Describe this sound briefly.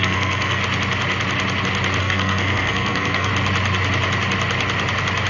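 Loud, steady machine-like drone.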